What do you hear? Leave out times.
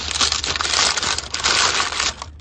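White paper wrapping around a takeaway pie being pulled open and crumpled by hand: continuous crinkling and crackling paper.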